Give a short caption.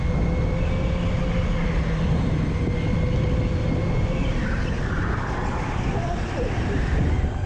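Electric go-kart driven hard, heard onboard.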